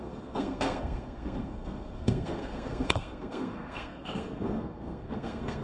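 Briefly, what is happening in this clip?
Metal baseball bats striking pitched balls in nearby batting cages.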